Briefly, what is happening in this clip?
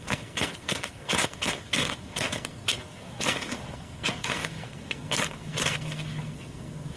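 Ferrocerium rod of a fire starter necklace scraped again and again with its striker, throwing sparks onto tinder.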